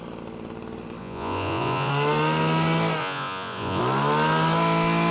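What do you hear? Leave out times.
Mitsubishi TL20 20cc two-stroke brush-cutter engine idling just after starting.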